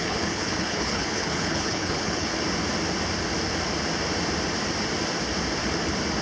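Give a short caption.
Typhoon Mangkhut's storm-force wind rushing steadily between high-rise tower blocks, funnelled by the gap between the buildings, with heavy driving rain. A loud, unbroken roar that does not let up.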